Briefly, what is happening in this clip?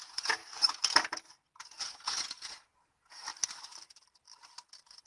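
Dry twigs and plant stems rustling and crackling in irregular bursts as they are handled and pulled.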